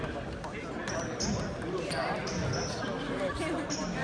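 A basketball bouncing a few times on a gym's hardwood floor, with short high squeaks in between and voices carrying in the echoing hall.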